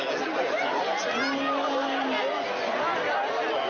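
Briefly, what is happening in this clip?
Crowd of spectators talking and calling out at once, many voices overlapping into a steady babble.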